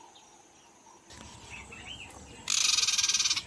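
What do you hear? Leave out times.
Bush ambience: birds chirping and calling over a steady high insect hum.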